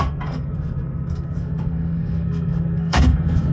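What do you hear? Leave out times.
Clicks and a knock of metal stove-pipe parts being handled as a single-to-double wall adapter is fitted onto the pipe.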